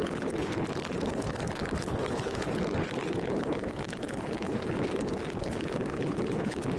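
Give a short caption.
Steady wind rush over the microphone mixed with the running noise of a 2007 Triumph Sprint ST 1050 motorcycle cruising at a constant speed, with no changes of pace.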